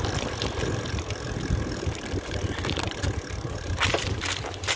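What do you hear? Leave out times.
Mountain bike being ridden on a trail: continuous tyre noise with scattered clicks and rattles from the bike, and a low rumble of wind on the microphone.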